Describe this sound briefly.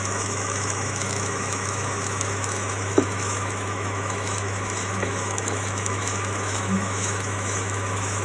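Raw rice and coconut paste sizzling in a frying pan as they are stirred with a wooden spatula, with a few sharp knocks of the spatula against the pan over a steady low hum.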